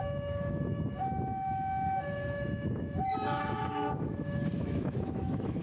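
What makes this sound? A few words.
train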